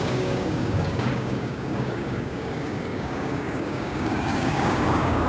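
Road traffic passing on a wet road: tyres hiss and engines run as cars and a motorcycle go by. The noise swells in the second half as a vehicle passes close.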